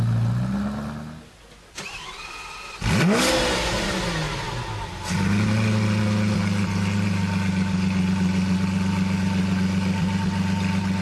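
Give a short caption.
Several supercar engines in turn.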